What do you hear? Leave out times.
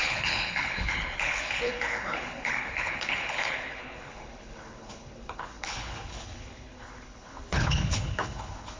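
Table tennis ball clicking off paddles and the table through rallies.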